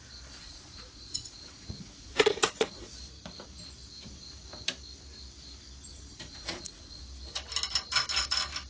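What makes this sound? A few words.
tableware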